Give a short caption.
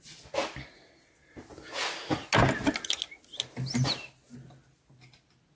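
Metal engine parts and hand tools being handled on a workbench while a scooter engine is taken apart: scattered knocks and clinks.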